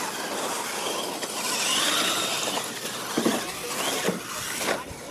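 Radio-controlled monster trucks racing across a dirt course: motor whine rising and falling over the hiss of tyres on loose dirt, with a few short thumps in the second half.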